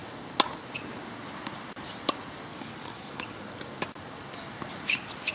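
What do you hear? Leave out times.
Tennis ball bouncing on a hard court and struck by a racket: about eight sharp taps and knocks at irregular intervals, over a steady background hiss.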